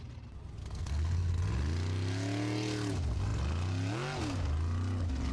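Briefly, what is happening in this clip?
Formula Offroad buggy's engine running at a low steady note.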